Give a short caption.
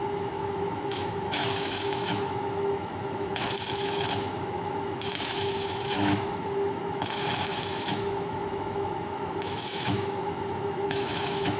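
Electric arc welding on a round steel-wire grill grate.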